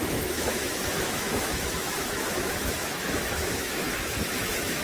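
Sea surf breaking and washing on a sandy beach, a steady rushing, with wind buffeting the microphone.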